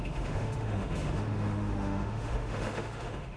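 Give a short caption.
Rally car engine heard from inside the cockpit, driven hard at high revs.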